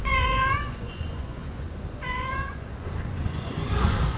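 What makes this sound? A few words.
cat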